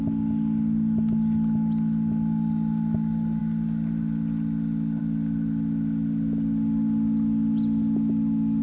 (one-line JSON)
{"title": "water tank, near Parque Cultural de Valparaíso, Chile - sonic activation of a water tank", "date": "2014-12-04 14:09:00", "description": "sonic activation of responding frequencies and resonances in an old water tank during a workshop at Tsonami Festival 2014", "latitude": "-33.05", "longitude": "-71.63", "altitude": "51", "timezone": "America/Santiago"}